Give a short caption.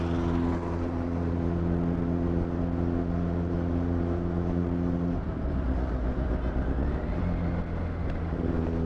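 Kawasaki Z800's inline-four engine running at a steady speed while riding.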